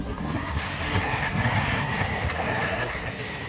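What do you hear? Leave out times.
Boat running at speed across open water, with wind buffeting the microphone, a steady rumble and rushing water along the hull.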